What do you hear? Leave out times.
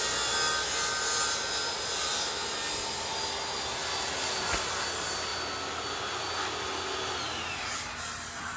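A steady mechanical drone with faint, held whining tones, from an engine or motor running in the background.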